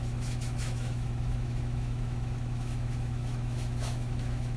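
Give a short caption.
Steady low hum, with a few faint brushing sounds of a paintbrush working paint onto the edge of a stretched canvas.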